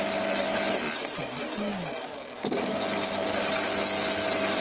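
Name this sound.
garden shredder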